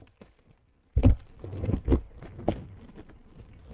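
Cardboard shipping box and its packing material being handled: a sharp loud thump about a second in, then rustling and crinkling of wrapping with a few lighter knocks.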